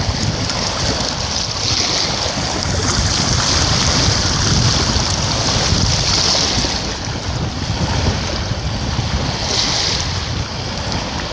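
Small sea waves washing up and drawing back over a sandy beach, the foam hissing and swelling as each wave comes in. A low wind rumble on the microphone underneath.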